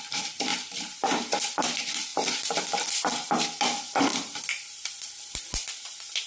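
A wooden spatula stirs mustard seeds and urad dal in hot oil in a nonstick kadai, making a repeated scraping for about five seconds before it stops. Sharp pops and sizzling run throughout as the mustard seeds crackle in the tempering.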